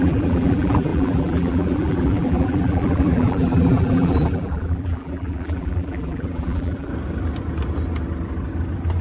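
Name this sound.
sunroof motor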